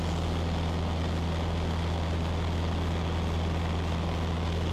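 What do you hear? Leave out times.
Single-engine piston light airplane in cruise, heard from inside the cabin: a loud, steady engine and propeller drone with a strong low hum over a constant rushing noise.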